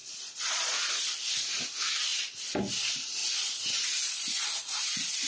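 Stiff-bristled broom scrubbing a wet, soapy rough cement floor: repeated scraping strokes, a little more than one a second. A single sharp knock about three seconds in.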